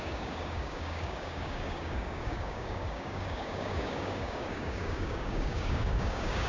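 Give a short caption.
Surf breaking and washing up on a sandy beach, with wind buffeting the microphone.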